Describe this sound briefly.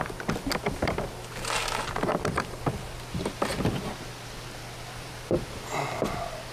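Pelican Vault V770 hard polymer rifle case being handled: a run of plastic clicks and knocks as the case is opened and a rifle is laid into its foam.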